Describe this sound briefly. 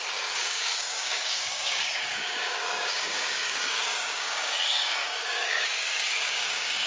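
Optima Steamer hand tool hissing steadily as its head is worked in strokes across a cloth car seat.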